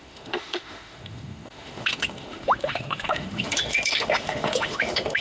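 Refined white cooking oil poured from a plastic bottle into an empty metal kadai, glugging and splashing from about one and a half seconds in, after a couple of clicks near the start.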